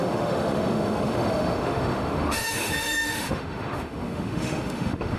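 Train running slowly, a steady rumble of wheels and engine, with one short horn toot lasting about a second about halfway through.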